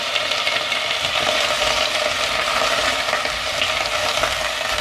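Hot oil sizzling steadily with many small crackles as blanched wood ear mushrooms are stir-fried with scallion and ginger shreds in an enamelled pot, turned with a wooden spatula.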